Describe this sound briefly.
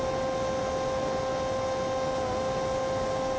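Electric motor and propeller of a Flinch FPV flying wing heard from its onboard camera: a steady high whine held at one pitch, over a constant rush of wind noise.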